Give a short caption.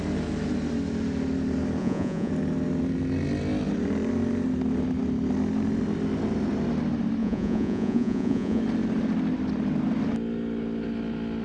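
ATV engine running under way, its pitch rising and falling with the throttle.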